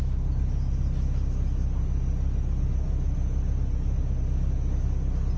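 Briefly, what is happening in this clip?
Steady, unchanging low engine rumble, a deep drone with a few faint high ticks scattered through it.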